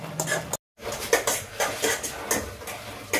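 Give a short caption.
Instant noodles simmering in a metal kadhai with a steady hiss.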